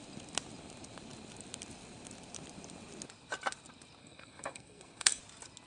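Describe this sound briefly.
Campfire crackling, with irregular sharp snaps and pops over a soft background hiss.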